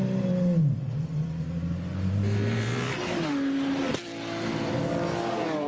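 Porsche 911 GT3 race car's flat-six engine running at low revs. From about two and a half seconds in, the engine note rises as the car is driven past on track, and it cuts off abruptly about four seconds in. Then the engine is back at low revs, its pitch stepping down near the end.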